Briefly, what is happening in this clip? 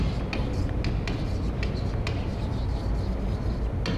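Chalk writing on a chalkboard: faint, irregular taps and short scratches as the letters are written.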